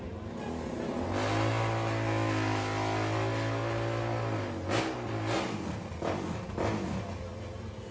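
Drag-racing motorcycle engine revving at the start line: held at high revs for about three seconds, then blipped sharply three or four times about half a second apart.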